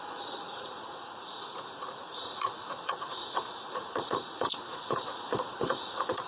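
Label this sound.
bird pecking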